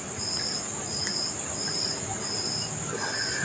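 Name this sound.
insect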